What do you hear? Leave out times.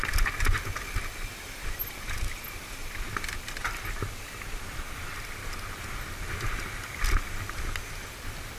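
A mountain bike descending a rocky dirt trail, heard from a helmet-mounted camera. There is a steady low wind rumble on the microphone, and the bike rattles and knocks as it rolls over rocks and ruts.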